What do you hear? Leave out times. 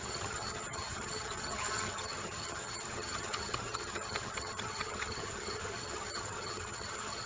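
Honeybees humming around an open hive, under chirping insects: a steady high-pitched trill and a regular pulsing chirp.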